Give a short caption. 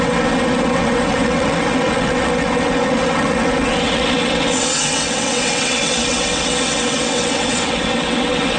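Table saw and 4-inch single-stage dust collector running with a steady hum.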